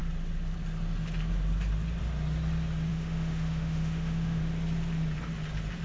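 A MAN truck's diesel engine droning inside the cab as the truck drives slowly, a steady low hum that grows a little stronger in the middle and eases off about five and a half seconds in.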